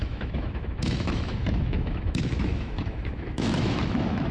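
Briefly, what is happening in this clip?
Hairforce One, a 64-shot, 30 mm-calibre gold-willow compound firework battery, firing in quick succession.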